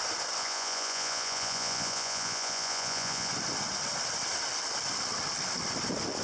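Small waves breaking and washing up the beach in the shallows, a steady rushing hiss that swells a little in the second half.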